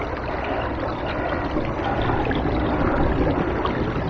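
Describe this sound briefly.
Small river flowing steadily with a trickling sound, broken by about a dozen brief, louder rustles and knocks scattered through it.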